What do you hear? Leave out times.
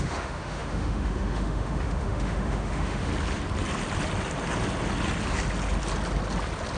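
Wind buffeting the microphone over choppy harbour water, with waves lapping and a boat's engine giving a steady low rumble.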